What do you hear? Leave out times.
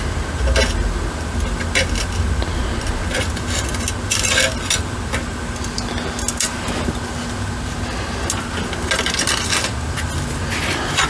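A glass pane sliding and scraping in the channels of a metal frame, with light clinks and taps of glass against metal, in short separate bursts.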